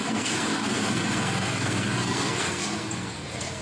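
A low rumble of background noise that swells about a second in and eases off toward the end.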